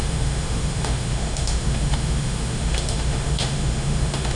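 About half a dozen scattered clicks from a computer keyboard and mouse, spaced irregularly, over a steady low hum.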